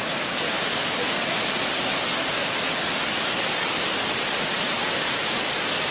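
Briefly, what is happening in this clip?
Two-stage cascading waterfall in strong flow: a loud, steady rush of water pouring over rocks and a weir.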